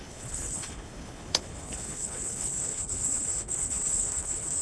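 Insects buzzing in a steady, high-pitched chorus that swells in briefly near the start and then holds on, with a single sharp click about one and a half seconds in.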